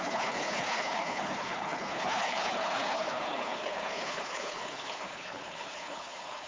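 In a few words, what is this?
train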